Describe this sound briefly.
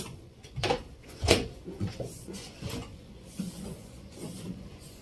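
Footsteps going down a narrow winding staircase of wooden boards.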